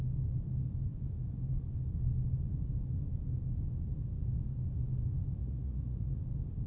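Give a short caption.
A car driving at a steady pace: a constant low rumble of road and engine noise.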